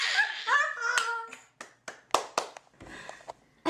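A baby laughing in a high squeal for about a second and a half, then clapping her hands in a quick run of claps.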